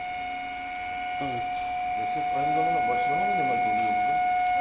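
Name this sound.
CNC router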